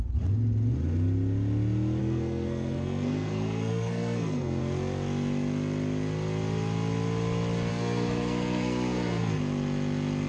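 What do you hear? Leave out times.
Small-block Chevrolet V8, a 400 destroked to 377 in a 1964 Chevrolet Impala, accelerating hard down a drag strip.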